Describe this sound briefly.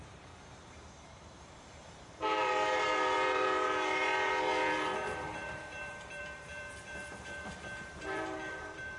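Diesel locomotive's air horn sounding a crossing warning as the train approaches: a long blast, a short one.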